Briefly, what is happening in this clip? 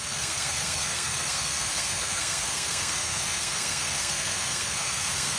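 Hot spring water pouring out of a Roman stone drain arch and splashing down a small iron-stained cascade.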